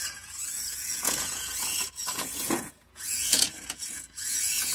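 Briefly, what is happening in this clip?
Small electric RC car's motor and gears whining as it drives.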